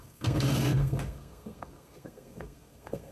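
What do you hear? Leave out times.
Handling noise from an air rifle's action and a sash clamp being shifted on a wooden workbench: scattered knocks and rubbing.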